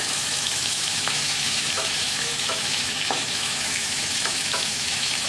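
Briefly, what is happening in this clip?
Mustard oil sizzling steadily in a non-stick kadai as turmeric-coated prawns are lightly fried, with scattered light taps and scrapes of a spatula against the pan as the prawns are lifted out.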